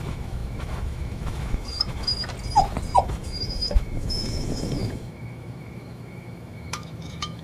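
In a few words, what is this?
dog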